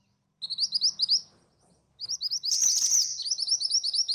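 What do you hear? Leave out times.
Minivet (Pericrocotus) calling.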